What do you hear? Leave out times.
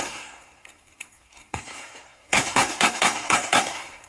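CZ Shadow 2 9mm pistol fired in fast strings.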